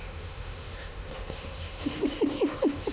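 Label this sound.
dog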